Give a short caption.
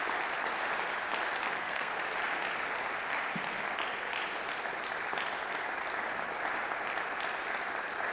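Audience applauding.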